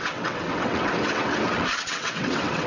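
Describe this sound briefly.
Twin-shaft shredder's steel cutter discs chewing up a 1:18 scale model Porsche Cayenne: a loud, continuous crunching and cracking of plastic and metal, thick with sharp snaps and clinks of breaking pieces, with a few brief lulls.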